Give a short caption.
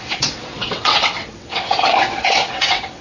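Plastic drinking straws clattering as they are dropped into a plastic tub by the sink: a quick, uneven run of light clicks and rattles.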